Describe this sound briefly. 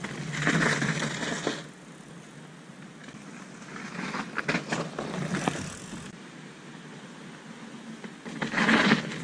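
Mountain bike riding past on a dirt trail: tyres rolling and crackling over dirt, roots and fallen leaves, swelling in several louder passes as the bike comes close.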